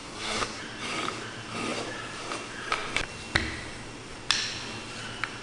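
Flat wooden paddles rubbing and pressing along strips of candy dough on a floured wooden table: a run of short scraping strokes, broken by a few sharp wooden knocks.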